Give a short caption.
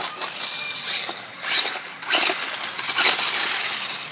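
Nikko Bison F10 RC buggy, converted to a 3300kv sensorless brushless motor on a 60 A ESC, speeding back and forth on a gravel path: a series of high motor-and-tyre bursts as it passes.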